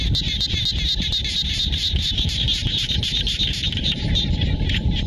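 A dense chorus of paddy-field frogs calling, a fast high-pitched pulsing that runs on without a break, over a steady low rumble.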